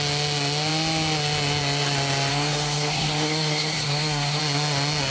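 Makita EA5000P 50cc two-stroke chainsaw running under load as its Zentop full-chisel chain cuts down through a stack of 4x4 timbers. The engine holds a steady pitch, quiet in the mix, and dips briefly near the end.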